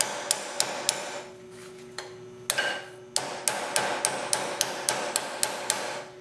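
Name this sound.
hammer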